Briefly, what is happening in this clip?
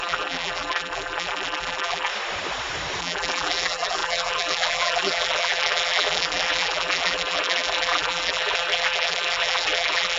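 Small woodland brook running over mossy rocks.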